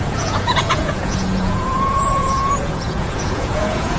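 A faint animal call: one thin drawn-out note, lasting about a second around the middle, over a steady background hiss.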